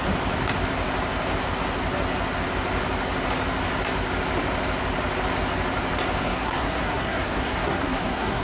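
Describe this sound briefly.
An engine running steadily, with scattered sharp knocks of hammers striking wood and metal wedges.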